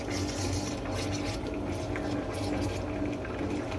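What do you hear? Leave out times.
Steady hum of a drain-cleaning machine's pump, with water rushing as the hose works in the floor drain.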